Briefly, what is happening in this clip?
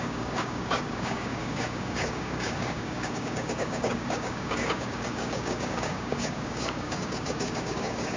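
A small hand tool scratching and rubbing over the suede toe of a sneaker: a run of faint, quick, scratchy strokes.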